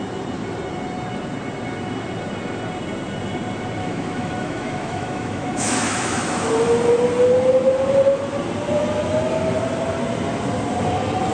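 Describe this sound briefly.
Limited express electric train pulling out of the platform.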